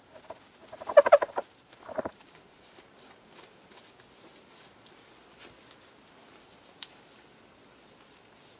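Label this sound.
cloth rubbing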